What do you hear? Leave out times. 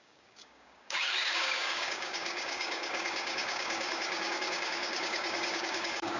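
A few knocks and clatters.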